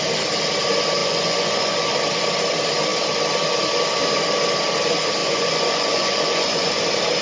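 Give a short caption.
Würth SEG 10-2 spray extraction vacuum cleaner running steadily with a whining hum while its upholstery nozzle draws over seat fabric.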